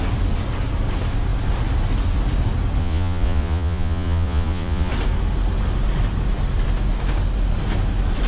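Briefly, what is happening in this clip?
1982 Chevrolet Blue Bird school bus's 366 V8 engine running steadily at cruising speed, heard from inside the cab along with road and body noise.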